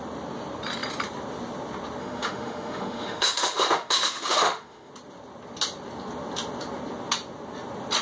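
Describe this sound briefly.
Plate-loaded metal dumbbells clanking and clinking as they are handled and set down.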